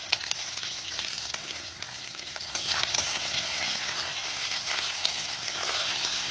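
Soya chaap pieces shallow-frying in hot oil in a kadhai: a steady sizzle full of fine crackling, growing louder about two and a half seconds in.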